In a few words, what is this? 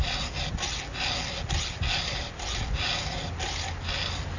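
chainsaw file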